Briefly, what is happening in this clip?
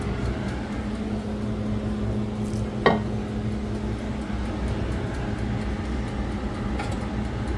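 Electric turbo-fan countertop oven running with a steady hum.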